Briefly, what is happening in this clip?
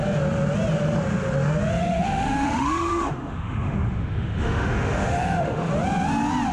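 EMAX Hawk 5 FPV quadcopter's brushless motors whining, the pitch rising and falling with throttle.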